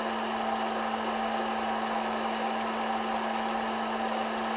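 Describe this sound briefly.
Hot-air popcorn popper running steadily as a coffee roaster: its fan whirs and blows the beans around the chamber, over a steady low motor hum. The beans are at the light-brown stage of the roast.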